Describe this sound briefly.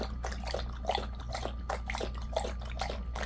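A Jindo-mix dog lapping water from a stainless steel bowl in quick, even laps.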